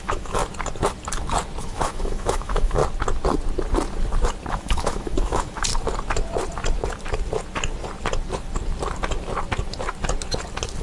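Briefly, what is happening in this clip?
Close-miked chewing of crunchy kimchi: a long run of crisp crunches and wet mouth sounds.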